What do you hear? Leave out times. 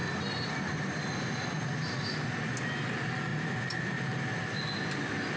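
Steady mechanical drone with a faint high whine, and a few light metallic ticks of a steel spatula on a large flat dosa griddle.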